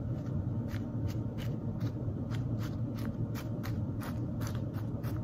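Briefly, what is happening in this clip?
Scattered faint clicks and rustles of hands sowing seeds into plastic seed-starting trays, over a steady low hum.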